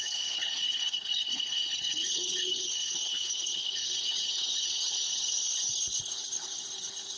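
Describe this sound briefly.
Electric food chopper motor running at full speed, its blades grinding chocolate pieces into granules, with a steady whine whose pitch creeps slowly upward.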